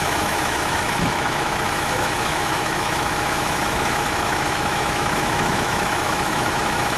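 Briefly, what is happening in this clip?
Fire engine idling: a steady engine rumble with a steady high whine running through it.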